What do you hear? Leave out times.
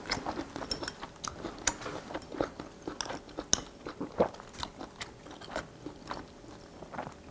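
Close-up chewing and eating, with metal chopsticks and a spoon clicking against ceramic bowls. Small clicks run throughout, with a few louder clatters.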